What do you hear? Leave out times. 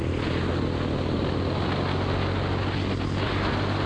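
Mahindra Mojo 300 single-cylinder motorcycle cruising at road speed: a steady engine drone with wind rushing over the camera microphone.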